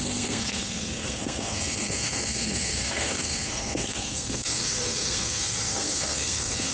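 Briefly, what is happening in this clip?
Gravity-feed spray gun hissing as it lays paint on a car bumper.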